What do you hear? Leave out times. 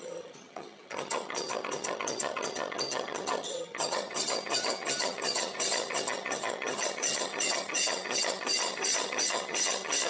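SDS Easybender S1 steel rule bending machine feeding and bending steel rule.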